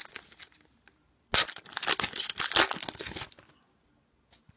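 A hockey card pack's wrapper is torn open and crinkled by hand, in two spells of rustling. The louder spell comes midway, and a few faint card-handling ticks follow near the end.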